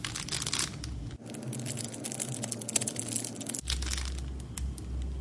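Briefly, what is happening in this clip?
Plastic packaging crinkling and rustling as items are handled, with a few sharp taps and knocks of objects being set down.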